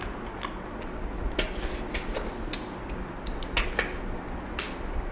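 Two people eating by hand from steel plates of rice with snail and pork curry: scattered sharp mouth smacks, clicks and sucking sounds of chewing, with fingers scraping and tapping on the metal plates.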